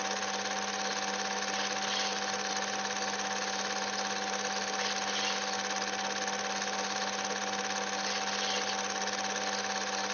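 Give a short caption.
Film projector running steadily: a constant mechanical whir with a steady hum underneath.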